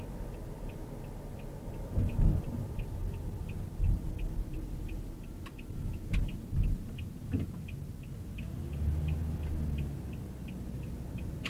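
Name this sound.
turn signal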